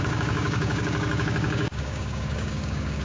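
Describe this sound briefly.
Small spiced fish sizzling and crackling as they deep-fry in hot oil in a wok.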